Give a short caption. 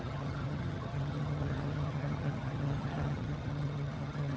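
Race car engines in a string of short clips.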